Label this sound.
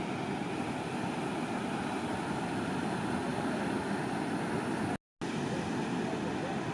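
ocean surf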